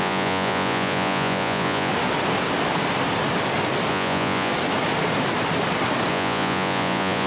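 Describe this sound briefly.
Forest stream rushing over rocks and small cascades: a steady, unbroken rush of flowing water.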